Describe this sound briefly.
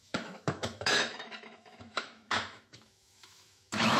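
Countertop blender blending bananas and milk into a smoothie: a few light knocks.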